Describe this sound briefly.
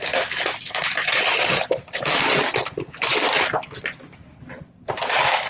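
Metallic gold wrapping paper being torn and crumpled off a cardboard box. The sound comes in irregular bursts.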